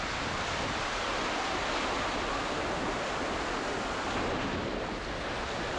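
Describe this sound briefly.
Steady rush of surf breaking on the shore, mixed with wind buffeting the microphone, and faint chatter from a crowded beach.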